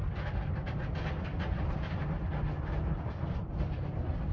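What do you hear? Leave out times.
Automatic tunnel car wash heard from inside the car: a steady rumble of machinery and spraying water.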